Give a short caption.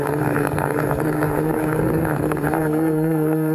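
Electric motors and propellers of a KK-board quadcopter in flight, heard through its onboard camera: a loud, steady hum of several pitches together.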